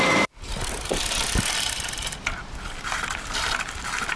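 Room ambience with a steady high hum that cuts off abruptly about half a second in. After it, a faint background with a few soft clicks and knocks.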